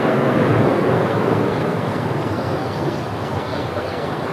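Open-air ambience: a steady, distant rumble that swells over the first second and a half and then eases back, with small birds chirping faintly in the second half.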